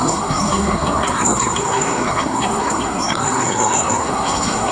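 Small birds chirping repeatedly over faint outdoor background noise, with a single sharp click of a putter striking a golf ball a little over three seconds in.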